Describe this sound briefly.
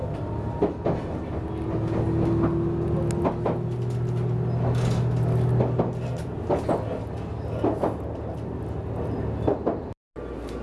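HB-E300 series hybrid railcar running, heard from inside the car.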